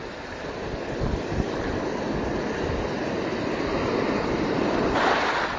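Ocean surf washing and foaming in the shallows, swelling louder about five seconds in as a wave surges in close. A couple of dull thumps come about a second in.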